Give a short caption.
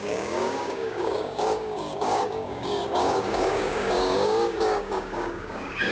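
Cars doing donuts: engines revving up and falling back over and over, with tyres squealing and skidding on the asphalt.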